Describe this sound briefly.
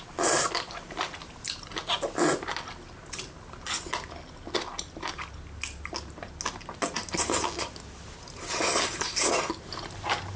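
Close-miked chewing of crunchy, gelatinous jellyfish strips: many small wet crunches and mouth clicks, with a few louder slurps as strands are drawn in, and occasional chopstick taps on the plate.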